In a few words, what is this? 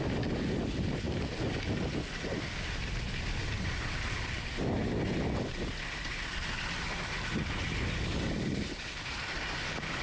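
skis on snow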